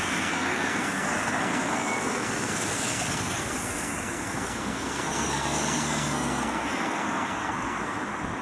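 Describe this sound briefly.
City street traffic noise: a steady hum of road vehicles.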